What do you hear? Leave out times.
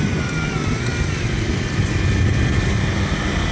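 Motor vehicle engine running.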